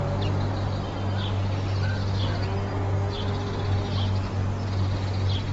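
A small bird calling outside, short high chirps that drop in pitch, repeated about once a second, over a steady low hum.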